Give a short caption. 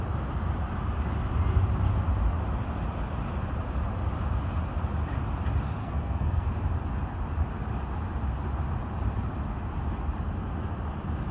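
Freight train of tank cars rolling past on a bridge: a steady low rumble of wheels on rails with no break.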